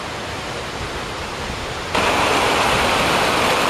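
Water pouring over a river weir: a steady rush that jumps suddenly louder about halfway through, with a quieter steady rush before it.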